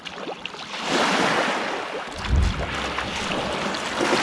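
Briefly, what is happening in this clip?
Small waves lapping in the shallows.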